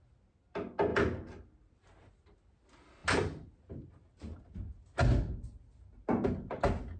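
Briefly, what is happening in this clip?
Dryer lint screen slid back into its slot with rustling and knocks.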